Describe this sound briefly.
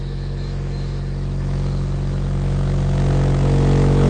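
An 18-inch Fi BTL "UFO" subwoofer playing a steady low test tone from a signal generator in free air.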